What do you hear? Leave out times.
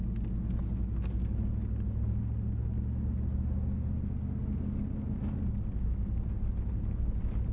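1995 GMC Suburban's engine running steadily as the truck rolls slowly along a dirt track, heard from inside the cab as a low drone.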